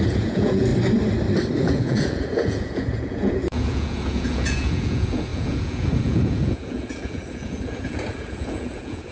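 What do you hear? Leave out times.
A passenger train rolling slowly past through the station throat, running as an empty stock movement: a heavy rumble with wheels clattering over rail joints and points, and some wheel squeal.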